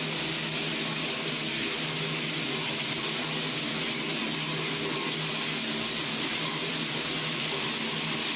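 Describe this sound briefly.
Shower running: water spraying in a steady, even hiss, with a low steady hum beneath it.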